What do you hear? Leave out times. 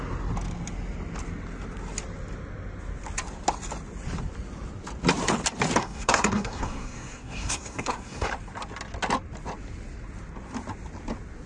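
Scattered hard-plastic clicks and knocks of rummaging through dumpster junk: toy cars being picked up and turned over.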